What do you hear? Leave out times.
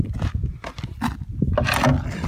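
Rumbling and rustling handling noise from a handheld phone as it is carried and jostled.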